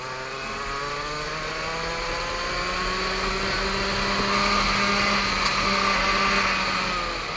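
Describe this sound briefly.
Go-kart engine running on track, heard from a helmet camera.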